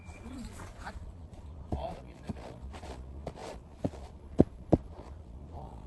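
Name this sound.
ambience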